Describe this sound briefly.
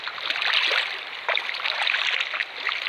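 River water running steadily, with a few faint clicks.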